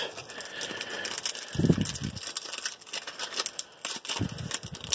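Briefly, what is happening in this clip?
Foil wrapper of a small Pokémon trading-card pack crinkling and being torn open by hand, with scattered faint rustles and clicks of the cards being handled.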